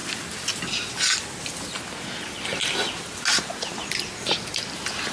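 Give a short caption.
Chickens clucking now and then, mixed with scattered light clinks and taps of spoons on metal plates and bowls.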